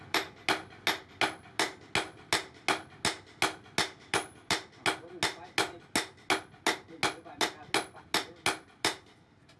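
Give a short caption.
Blacksmith's hand hammer forging a red-hot steel file on a small anvil.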